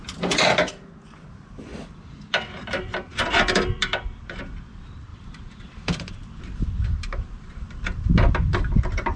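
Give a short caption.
Pliers working a retainer spring off a Mazda Miata's pop-up headlight assembly: irregular clicks, scrapes and rattles of the tool on the spring and bracket.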